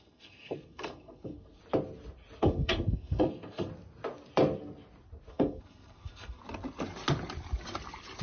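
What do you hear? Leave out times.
A run of clicks and knocks as the water inlet hose is screwed back onto the Bosch/Siemens washing machine's inlet valve.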